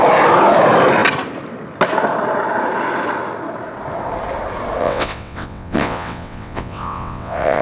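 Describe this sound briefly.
Skateboard wheels rolling on rough asphalt in several runs, broken by the sharp snap of the tail popping and the crack and clatter of the board hitting the ground on landings and bails.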